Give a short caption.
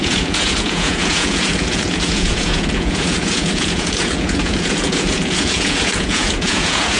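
Plastic bubble-wrap packaging rustling and crinkling as it is handled and unwrapped.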